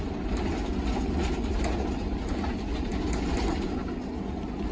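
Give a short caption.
Steady low rumble of a tour bus's engine and tyres on the road, heard from inside the cab while driving, with occasional knocks and rattles.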